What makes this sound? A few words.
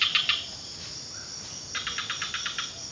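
insects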